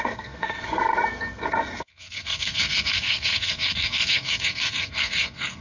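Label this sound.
stone grinding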